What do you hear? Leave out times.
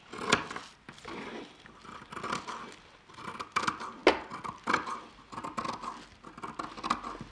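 Dressmaking scissors cutting around a pattern piece through two layers of checked fabric fused with iron-on interfacing, in a run of irregular snips.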